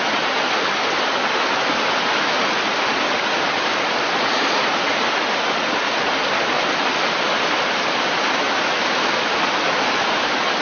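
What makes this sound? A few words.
river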